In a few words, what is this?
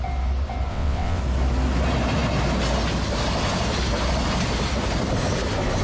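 freight train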